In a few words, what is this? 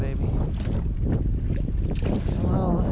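wind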